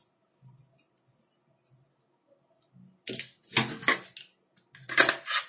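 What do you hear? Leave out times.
Handling noise from a homemade airsoft rifle's barrel and body: a clattering knock, a few clicks.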